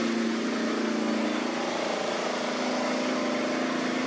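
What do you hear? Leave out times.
Vehicle engines idling steadily with a knocking, diesel-like beat.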